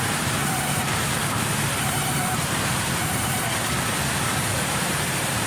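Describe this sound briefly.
Large sawmill band saw running and cutting wooden planks as they are fed through: a steady, even mechanical noise with a low hum and a thin high whine.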